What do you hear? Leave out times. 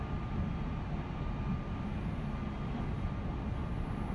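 Meitetsu 3100 series electric train car with a Toshiba IGBT inverter, running at steady speed and heard from inside the car. The wheels on the rails make a steady rumble.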